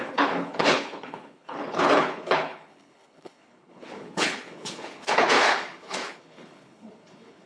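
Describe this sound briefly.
Metal motorcycle roller chain clinking and rattling as it is handled, pulled off the sprockets and laid down, coming in several bursts of clatter with quieter pauses between.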